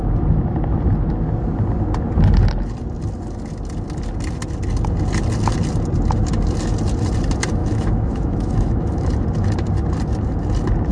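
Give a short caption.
Steady road and engine rumble heard inside a car's cabin while it cruises along a freeway.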